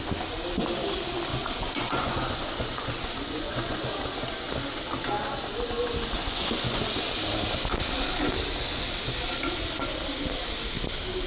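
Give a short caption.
Bati dough cakes frying in hot refined oil, a faint steady sizzle, with a few sharp clicks of a perforated steel skimmer against the pan as they are lifted out.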